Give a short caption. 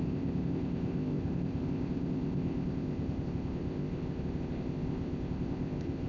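Airbus A320neo airliner's jet engines running steadily: a constant low rumble with a faint hum that fades in and out several times.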